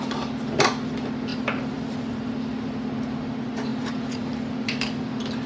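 A few light clicks and knocks of kitchen containers and utensils being handled on a counter, over a steady low hum.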